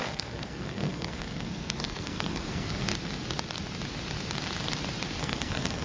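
Steady heavy rain falling, with wind rumbling on the microphone and scattered sharp taps of drops striking close by.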